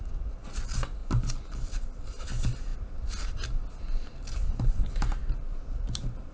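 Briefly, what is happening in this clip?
Bone folder scraping along the folds of kraft cardstock to set the creases, a series of short scratchy strokes, with the paper being handled between them.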